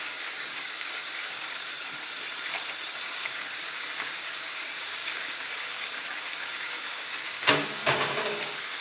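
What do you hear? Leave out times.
Mussels and clams in tomato sauce sizzling steadily in a frying pan as white wine boils off.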